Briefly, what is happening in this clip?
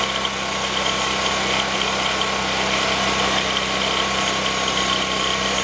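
Portable generator's engine running steadily at a constant speed, fed by wood gas from a charcoal gasifier with its gasoline supply turned off.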